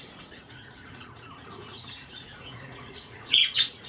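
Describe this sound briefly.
Budgerigars chattering and warbling steadily, broken by a dozen or so sharp, loud chirps.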